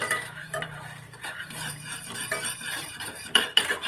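A utensil stirring and scraping a thick beetroot-juice, ghee and glycerin paste in a pan over low heat, with irregular clinks against the pan. The paste is kept moving so it does not stick to the bottom.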